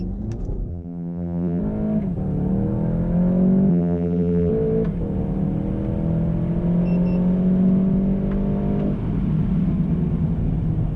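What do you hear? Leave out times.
Volkswagen Golf GTI Performance's 2.0-litre turbocharged four-cylinder accelerating flat out from a standstill, heard from inside the cabin.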